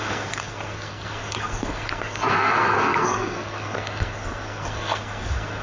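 Footsteps on a bush trail, with scattered light crunches and clicks. About two seconds in, a louder rough noise lasts about a second.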